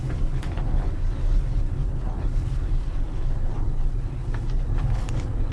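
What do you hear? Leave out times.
Road noise inside a moving car on a wet road: a steady low rumble of engine and tyres, with occasional faint ticks.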